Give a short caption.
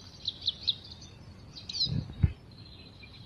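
Small birds chirping and singing in quick, high-pitched trilled phrases that repeat over and over.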